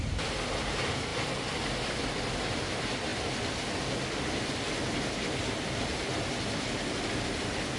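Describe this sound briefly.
Steady rushing outdoor noise with uneven low rumbles.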